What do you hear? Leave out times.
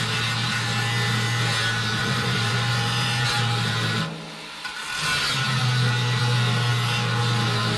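Corded angle grinder with a quarter-inch cutting wheel cutting vent slits through the steel wall of a 55-gallon drum.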